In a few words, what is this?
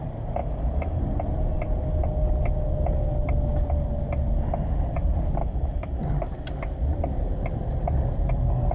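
car interior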